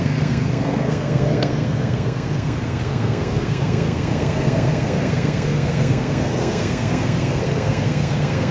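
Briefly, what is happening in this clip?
Steady low mechanical hum, like a motor vehicle's engine running.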